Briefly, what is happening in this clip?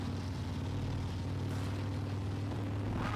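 Two Harley-Davidson V-twin motorcycles, one with a Jekill & Hyde valve exhaust, cruising together with a steady low engine rumble.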